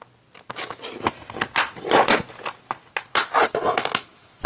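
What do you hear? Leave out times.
Handling noise from plastic DVD and Blu-ray cases being moved about by hand: rustling and crinkling with scattered clicks and clacks.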